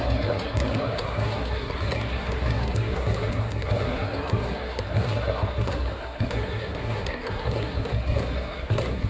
Baseball field, Cheers and refueling sound baseball game, Binaural recordings, ( Sound and Taiwan - Taiwan SoundMap project / SoundMap20121115-31 )